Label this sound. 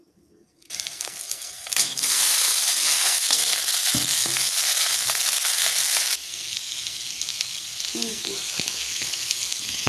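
frying food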